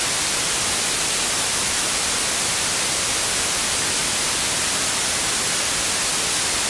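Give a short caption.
Steady hiss of static (white noise) on the broadcast feed, which stands in for the courtroom audio while the court is muted. It holds at one even level with no other sound in it.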